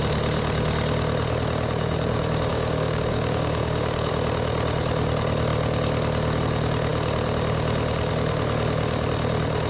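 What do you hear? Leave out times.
Nuffield tractor engine running steadily as the tractor drives along, heard close to its upright exhaust stack. The engine note holds an even pace with no change in revs.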